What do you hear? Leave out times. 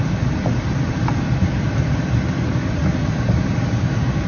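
Wooden spoons scraping and tapping a nonstick wok while minced aromatics fry.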